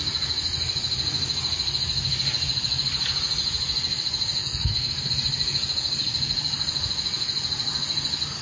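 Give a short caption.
Insects trilling: a steady, high, finely pulsing trill that carries on throughout. Under it runs a low rumble.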